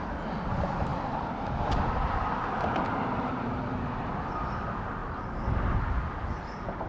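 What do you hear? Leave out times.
Road traffic crossing a concrete road bridge: a hiss of tyre noise that swells and fades, over a low rumble.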